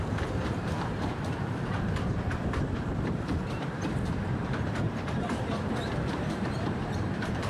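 A train of 15-inch-gauge miniature railway passenger coaches rolling past, a steady rumble with frequent clicks as the wheels run over the rail joints.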